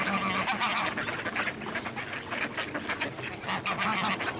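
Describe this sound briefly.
A large flock of mallard ducks and domestic geese calling all at once in a continuous clamour of quacks and honks, swelling into louder bursts several times.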